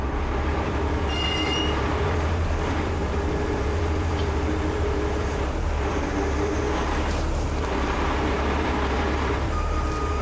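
A 50-ton rotator wrecker's diesel engine runs steadily with a steady hydraulic whine as its boom and winch hold and ease down a suspended load. A brief high squeal comes about a second in.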